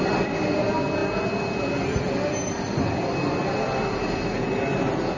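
Steady hiss of steam blowing from a hat-maker's steaming cone while a felt hat is held over it, softening the felt so it can be shaped.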